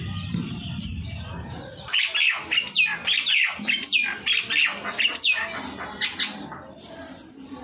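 Common mynas calling: a run of loud, sharp whistled notes that slide steeply downward, about two a second, starting about two seconds in and fading out after about six. A low rumble comes before the calls start.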